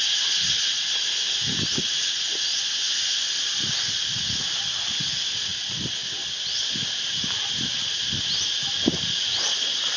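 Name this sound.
insects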